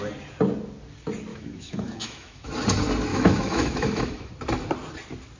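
Plastic spreader scraping and pressing wet resin into carbon fiber cloth on a wooden board, with a couple of sharp knocks, under indistinct voices.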